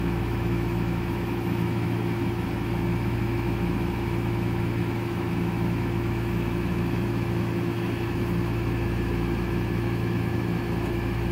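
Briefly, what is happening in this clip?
Steady low mechanical hum with a few constant tones over a light hiss, unchanging throughout.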